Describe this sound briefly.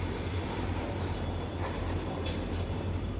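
Goods train of oil tank wagons on the move: a steady rail rumble.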